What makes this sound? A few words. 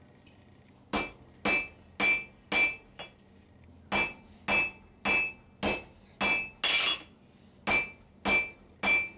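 hammer on anvil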